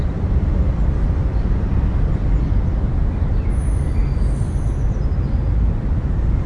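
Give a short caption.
Steady low rumble of outdoor background noise.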